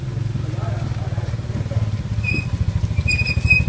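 A small engine running nearby with a fast, even pulse, growing gradually louder, with faint voices behind it and a thin high tone coming in about halfway through.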